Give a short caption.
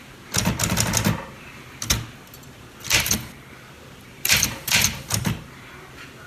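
1964 Olympia De Luxe manual portable typewriter being typed on slowly and unevenly.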